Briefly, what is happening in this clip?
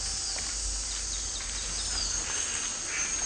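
Forest ambience.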